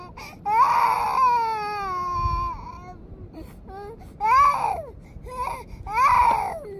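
A small child crying in a run of high wails, several sliding down in pitch, with short breaks between them.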